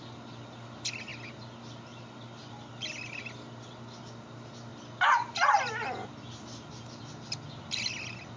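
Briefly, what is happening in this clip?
Baby budgerigar chirping repeatedly while being hand-fed from a syringe.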